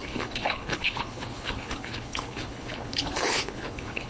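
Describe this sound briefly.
Close-miked chewing of mala soup noodles and bean sprouts, with many small wet, crunchy mouth clicks. A few longer airy mouth sounds break in.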